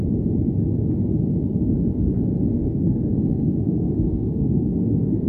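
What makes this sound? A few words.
background noise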